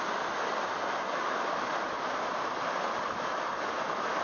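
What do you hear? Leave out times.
Tall waterfall falling down a rock gorge, heard close to its base: a loud, unbroken rush of water.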